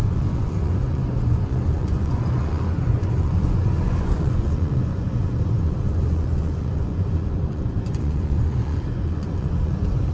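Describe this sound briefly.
Steady low rumble of a moving car heard from inside the cabin: road and engine noise while driving.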